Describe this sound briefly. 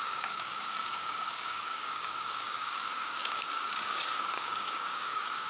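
Insects trilling steadily.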